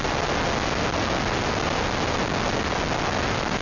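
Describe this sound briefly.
Loud, steady wind rush on the microphone of a camera riding on a motorcycle at motorway speed, with no engine note standing out.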